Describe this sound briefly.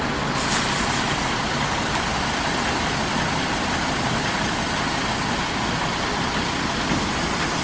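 Flatbed tow truck winching a car up its ramps onto the bed.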